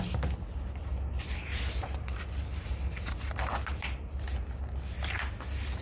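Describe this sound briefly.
Hardcover picture book being opened and its pages turned by hand: several soft swishes of rustling paper.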